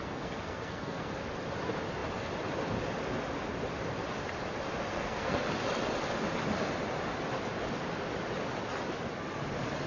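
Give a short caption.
Wind buffeting the microphone over surf and boat wake.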